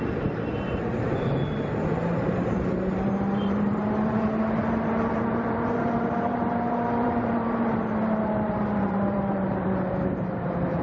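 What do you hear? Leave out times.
WDM3D ALCO diesel locomotive working a passenger train, heard from the leading coach over loud wind and track noise.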